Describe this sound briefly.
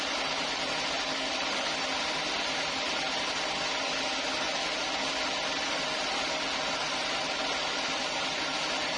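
Band sawmill running steadily: a continuous machine hum with a few steady tones and an even level throughout.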